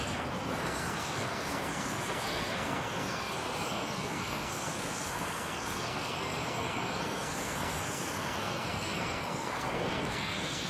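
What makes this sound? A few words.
torch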